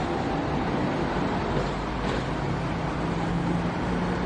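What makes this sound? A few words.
tram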